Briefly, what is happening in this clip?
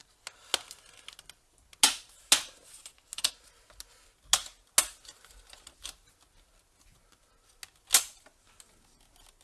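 Plastic clips of an Asus F55V-series laptop's display bezel snapping loose as the bezel is pried off with a plastic pry tool: a long run of sharp, irregular clicks, some louder than others.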